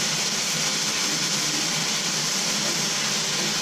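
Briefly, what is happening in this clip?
Chicken pieces sizzling steadily on a hot Blackstone flat-top griddle, with a few faint clicks of metal spatulas against the steel surface.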